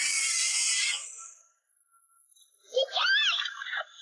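A sudden hissing rush of noise that fades away over about a second and a half. After a short silence, a girl's high, wavering scream comes in near the end.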